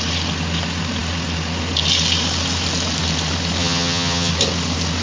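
Chicken pieces deep-frying in hot oil: a steady bubbling sizzle with a few sharper crackles, over a low steady hum.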